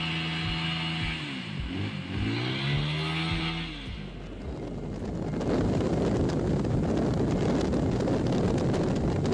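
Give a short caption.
Motorcycle engine held at high revs through a rear-wheel burnout.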